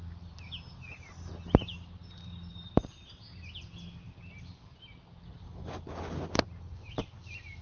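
Small songbirds chirping and singing in short, repeated phrases against a low steady rumble. Two sharp clicks stand out about one and a half and two and a half seconds in, and a short rustle comes around five and a half seconds in.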